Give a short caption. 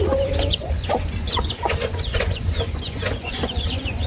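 A brood of chicks peeping steadily in short, high, falling peeps.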